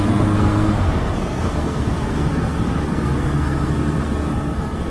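Motorcycle engine running steadily while riding along a road, under steady wind noise. The engine note drops lower about a second in.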